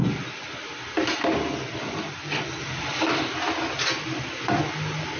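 Metal ladle knocking and scraping against a large metal stockpot while soup is served out of it, with about seven sharp clinks spread unevenly through.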